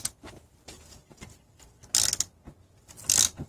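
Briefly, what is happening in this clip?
Socket ratchet clicking in several short runs while loosening the 14 mm bolt that anchors a car seat belt buckle to the seat frame.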